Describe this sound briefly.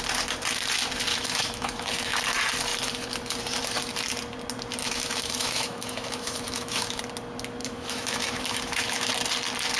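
Thin paper crinkling and rustling as it is folded and rolled around a tortilla wrap.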